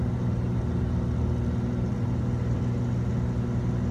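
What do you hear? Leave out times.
Cessna 172's piston engine and propeller droning steadily in flight, heard from inside the cabin, with a steady hiss of rushing air.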